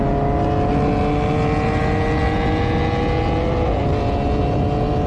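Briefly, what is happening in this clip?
BMW M3's twin-turbo straight-six at full throttle through the gears, heard from inside the cabin: its pitch climbs steadily in each gear and drops at each upshift, over two separate pulls with several shifts each.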